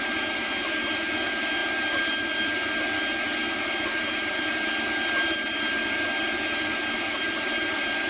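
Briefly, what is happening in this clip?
CNC router spindle running steadily with a constant high whine as its small end mill cuts Delrin, throwing out plastic chips.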